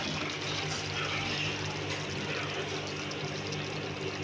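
Cauliflower curry sizzling in a steel pan on a gas stove: a steady hiss with a low, steady hum underneath.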